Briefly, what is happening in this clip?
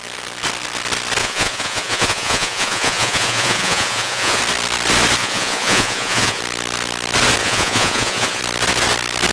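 Multirotor's electric motors and propellers buzzing steadily in flight, with crackling wind buffets.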